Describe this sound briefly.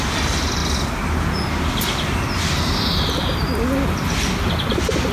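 A pigeon cooing.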